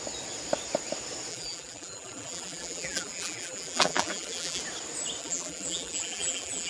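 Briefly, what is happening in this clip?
Food sizzling in hot oil in a small camping frying pan on a mini stove.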